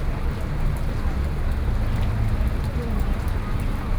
Toucheng, Yilan County - Square in front of the station
Square in front of the station, Rainy Day, Selling ice cream sounds, The traffic sounds, Binaural recordings, Zoom H4n+ Soundman OKM II